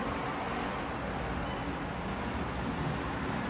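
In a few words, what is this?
elevator door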